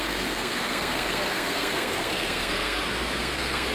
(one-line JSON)
{"date": "2011-07-11 16:07:00", "description": "The border river Our here recorded under a bridge on a warm summer evening.\nUntereisenbach, Our\nDer Grenzfluss Our hier aufgenommen unter einer Brücke an einem warmen Sommerabend.\nUntereisenbach, Our\nLa rivière frontalière Our enregistrée ici sous un pont, un chaud soir d’hiver.\nProject - Klangraum Our - topographic field recordings, sound objects and social ambiences", "latitude": "50.00", "longitude": "6.15", "timezone": "Europe/Berlin"}